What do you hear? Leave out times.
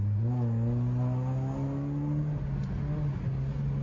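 A tuned Honda four-cylinder with its catalytic converter removed and a new air intake fitted, revving up and down.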